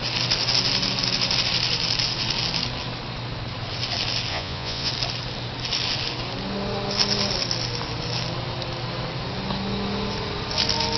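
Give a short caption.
A plastic baby rattle with small beads inside, shaken in bursts.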